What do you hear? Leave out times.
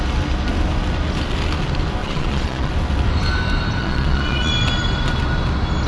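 Downtown street traffic: a steady rumble of car and truck engines and tyres passing close by, with a faint high whine through the first part.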